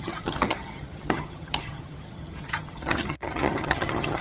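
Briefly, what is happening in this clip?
Thick tomato sauce simmering down in a pan, its bubbles popping with irregular soft clicks, while a spoon stirs it and scrapes the pan.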